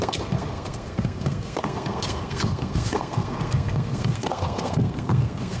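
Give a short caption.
Tennis rally.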